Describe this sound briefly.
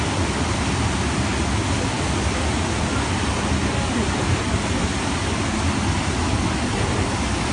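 Water pouring over a low river weir: a steady, even rush with no breaks.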